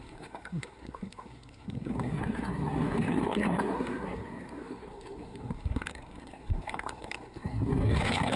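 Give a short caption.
Scuba regulator breathing underwater.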